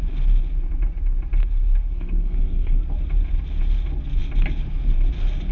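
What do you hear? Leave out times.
Suzuki Grand Vitara driving along a grass track: a steady rumble of engine and tyres, with wind buffeting the microphone.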